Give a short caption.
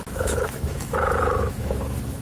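An adult cheetah purring steadily and deeply, swelling and easing with each breath, as it is scratched through a chain-link fence. The purr is a sign of a contented cat.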